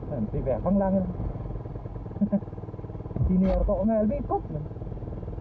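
A voice talking in short bursts over the steady drone of a motorcycle engine and wind while riding. There is a brief sharp knock with a low thump about three and a half seconds in.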